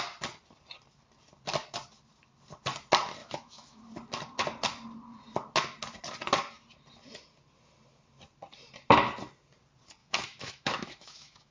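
A deck of tarot cards being shuffled and handled by hand: a run of quick papery flicks and slaps at irregular spacing, with one louder thump about nine seconds in.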